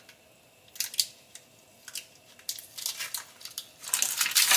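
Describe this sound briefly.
Food prep on a wooden cutting board: scattered clicks and knocks of a knife and vegetables being handled, with a few longer scraping, rustling bursts.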